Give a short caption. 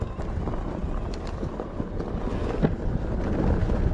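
Mountain bike descending a rough trail: tyres on loose stones and the bike rattling, with frequent sharp knocks over a steady noise.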